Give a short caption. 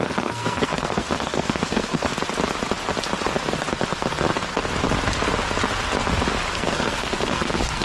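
Steady rain falling, a continuous patter.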